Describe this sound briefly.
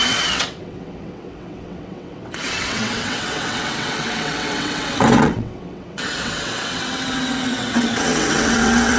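Cordless drill drilling holes through a metal plate.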